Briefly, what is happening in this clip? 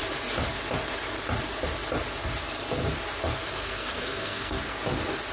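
Diced tomatoes and green peppers sizzling in oil in a frying pan while a wooden spoon stirs them, with light scrapes and clicks of the spoon against the pan.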